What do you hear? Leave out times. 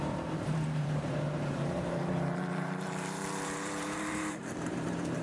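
Porsche 914 race car's engine heard from inside the car at full throttle around the track, its pitch climbing again and again as it accelerates and dropping as it slows.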